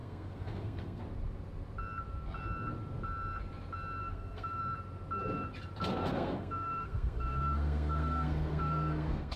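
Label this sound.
loader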